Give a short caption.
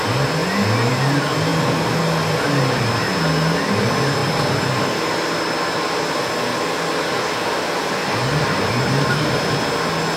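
8x4 CNC router cutting plastic sheet: a steady rushing machine noise with a constant high whine, while the axis drive motors hum in pitches that rise and fall over and over as the gantry speeds up and slows down through its moves.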